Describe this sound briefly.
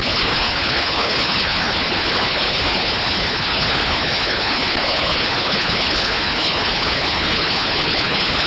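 Loud, steady static hiss filling the audio track, unchanging.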